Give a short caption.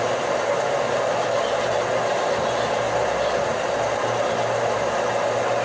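Steady background hum and hiss with no change, with a few faint, scattered high ticks.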